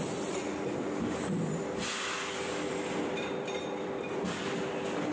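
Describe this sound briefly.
Steady, loud running of the cap-moulding machinery in a workshop making 25-litre water-can caps: a continuous mechanical drone with a constant hum through it.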